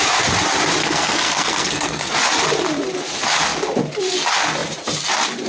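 Grain feed poured into a pigeon feeder: a steady rushing hiss that starts suddenly and swells in a few surges in the second half. Domestic pigeons are cooing under it.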